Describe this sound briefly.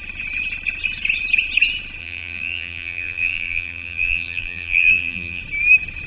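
Steady high-pitched insect chorus.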